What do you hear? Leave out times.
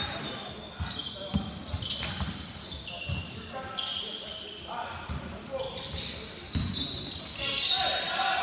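Basketball bouncing on a hardwood court during play, with repeated short knocks echoing in a large gym, over indistinct shouts and chatter from players and spectators.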